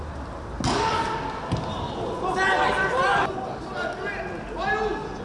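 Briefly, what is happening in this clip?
Footballers shouting and calling to each other on the pitch, with a few dull kicks of the ball.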